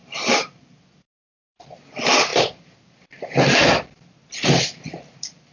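A karateka's short, forceful exhalations, six or seven brief bursts of breath pushed out with his techniques, the loudest about three and a half seconds in. The sound cuts to dead silence between the breaths, as through a video call.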